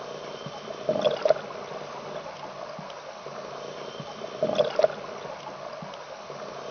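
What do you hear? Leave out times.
Underwater recording of a scuba diver breathing through a regulator.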